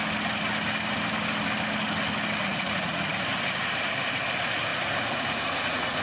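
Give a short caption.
Two trailer-mounted radial aircraft engines, one a Bristol Hercules 14-cylinder sleeve-valve radial, running steadily with propellers turning on a ground run.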